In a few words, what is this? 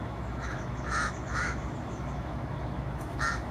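crow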